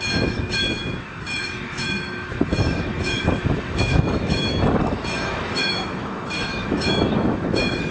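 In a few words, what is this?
crossing bell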